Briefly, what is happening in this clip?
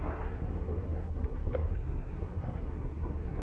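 Steady low rumble on the bridge of a container ship under way.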